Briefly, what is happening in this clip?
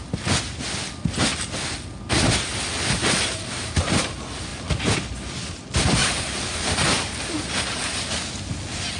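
Someone bouncing on a trampoline covered in dry leaves.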